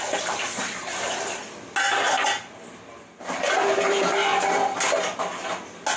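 Steel dishes and utensils clinking and clattering as they are washed at a kitchen sink, with a tap running in two spells, a short one and a longer one.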